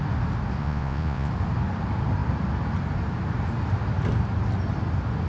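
Steady road traffic noise from a busy intersection: an even, continuous wash of sound, strongest low down, with no distinct passes or other events.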